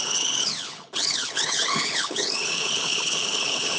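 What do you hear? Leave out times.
Food processor motor running in several long pulses, chopping beets and horseradish into beet horseradish, with a whine that falls away each time it stops.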